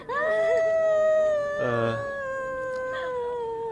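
A woman wailing as she cries: a long, high, drawn-out cry held for over a second, a brief break near the middle, then a second long cry that slowly falls in pitch.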